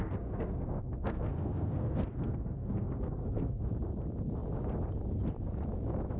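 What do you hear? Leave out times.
Wind buffeting the camera's microphone in gusts.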